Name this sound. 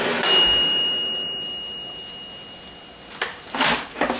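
air fryer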